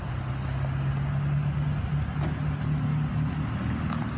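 A motor running with a steady low hum that swells slightly after about a second, with two faint light clicks in the second half.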